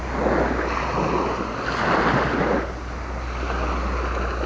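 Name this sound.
surf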